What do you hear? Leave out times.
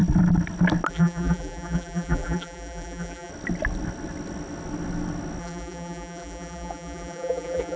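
Muffled underwater sound through a camera's waterproof housing.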